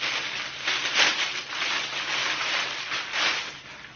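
Clear plastic packaging bag crinkling and rustling as it is handled and pulled open, in irregular bursts.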